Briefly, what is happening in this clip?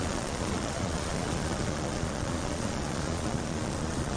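Athabasca Falls: the Athabasca River's whitewater crashing over and through the rock channel, a loud, steady rush of water.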